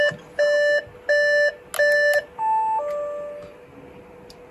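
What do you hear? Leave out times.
Audi A6 C7 instrument-cluster warning chime for a door opened with the ignition on.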